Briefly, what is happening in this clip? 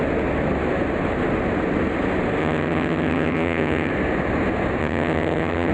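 Steady, loud street traffic: cars, a coach and other vehicles driving past on a busy road, with a tram in the traffic.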